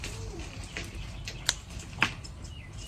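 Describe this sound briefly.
Scissors snipping through sweet potato leaf stems: a few sharp clicks spread out one by one. Faint bird calls waver in the background now and then.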